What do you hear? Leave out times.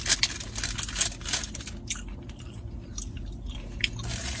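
A person chewing a mouthful of cheeseburger slider with pickles close to the microphone: irregular wet smacks and small crunches, over a low steady hum.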